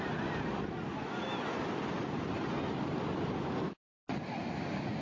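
Ocean surf breaking and washing in a steady roar of water, with wind buffeting the microphone. The sound drops out completely for a moment about four seconds in.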